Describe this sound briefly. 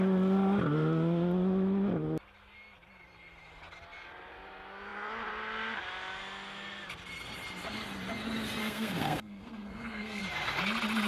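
Škoda Fabia R5 rally cars' turbocharged four-cylinder engines driven hard through a corner, one pass after another. The engine note climbs and drops sharply with each gear change and lift, and one car is heard approaching from a distance and growing louder. The passes are cut abruptly into one another several times.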